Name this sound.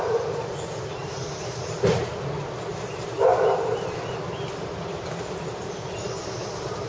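insects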